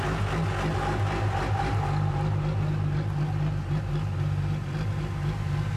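Hot-rodded vintage pickup trucks' engines burbling at a low idle as they creep past at walking pace: first an old Chevrolet 3100, then a rusty old Dodge pickup. The engine note is steady and pulsing.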